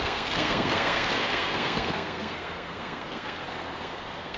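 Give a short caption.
Fast-flowing river water rushing steadily, with louder splashing surges as a man in waders thrashes, falls and is swept along through the current.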